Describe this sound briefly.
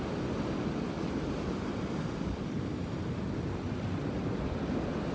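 Ocean surf washing onto the beach: a steady rush of waves that swells and eases, with some wind on the microphone.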